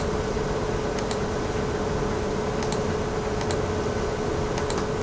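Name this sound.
computer mouse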